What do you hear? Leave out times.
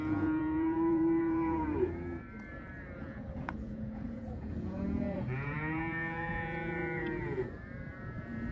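Cattle mooing repeatedly: about six long moos, some low and some higher-pitched.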